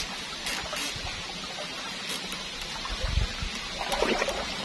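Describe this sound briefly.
Water trickling and lapping against a small boat.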